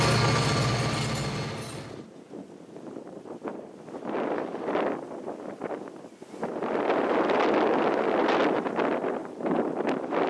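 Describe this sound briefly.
EMD diesel locomotives passing at close range with their engines running loud, while the lead unit's air horn sounds for the grade crossing.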